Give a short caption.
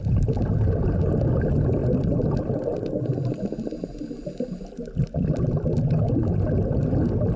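A scuba diver breathing through a regulator underwater: a short hiss on each inhale.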